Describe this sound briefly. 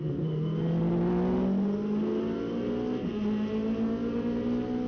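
Datsun 510 race car's engine heard from inside the cockpit.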